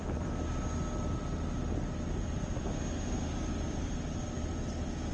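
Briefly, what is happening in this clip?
Diesel engine of a Chao Phraya Express passenger boat running with a steady low drone, heard from aboard, with a faint steady high whine over it.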